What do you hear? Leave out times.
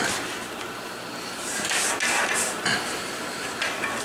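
Hands handling a bicycle wheel at its rebuilt coaster brake hub.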